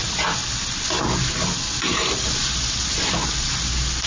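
Rice with corn, onion and garlic sizzling in butter and oil in an aluminium pan while a spoon stirs it, scraping the pan about once a second. The rice is being toasted in the fat before the water goes in.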